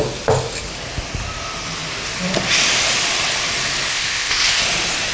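Marinated chicken pieces poured into a wok of hot oil and caramelised sugar, a few short knocks at first, then loud sizzling from about two and a half seconds in as the wet meat hits the hot fat.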